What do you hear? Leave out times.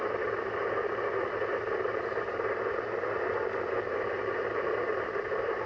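Yaesu FT-710 HF transceiver's speaker giving out steady static hiss from a very noisy 28 MHz (10-metre) band.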